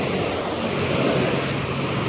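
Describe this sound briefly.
Small waves breaking and washing up on a sandy beach, a steady surf sound, with brief voices now and then.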